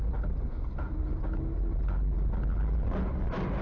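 Steady low rumble of a car's engine and tyres as heard from inside the moving car through a dashcam microphone, with a few faint clicks. Near the end a broader hiss comes in.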